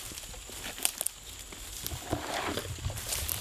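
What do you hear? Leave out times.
Footsteps through dense brush: leaves and twigs rustling and crackling underfoot and against the legs, with scattered snaps, as people walk slowly through undergrowth.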